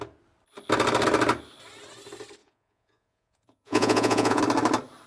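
Milwaukee M12 Fuel cordless impact driver with a 10 mm socket hammering out two bolts, one after the other. Each gives a rapid rattle of about a second, about one second and four seconds in, then runs more quietly as the bolt spins loose.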